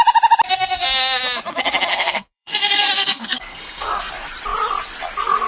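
A rapid pulsing call cuts off about half a second in. Two loud, wavering animal calls follow, each about a second long, and then fainter calls.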